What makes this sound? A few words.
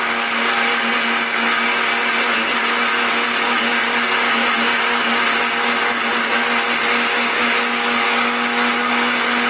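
mixer grinder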